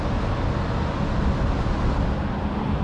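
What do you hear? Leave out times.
Downtown street traffic: cars and other vehicles running and passing, a steady wash of engine and tyre noise with a low engine hum underneath.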